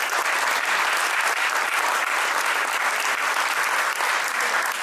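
An audience applauding: dense clapping that starts sharply just after the opening and keeps up steadily.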